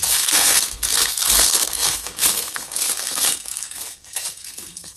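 Packaging crinkling and rustling as it is unwrapped by hand, in a run of quick bursts that die away about four seconds in.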